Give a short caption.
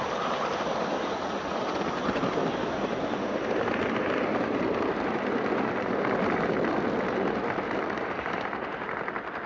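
Live-steam gauge 1 model of a BR Standard Class 5 locomotive hauling coaches along garden railway track: a steady rattle of wheels on rail.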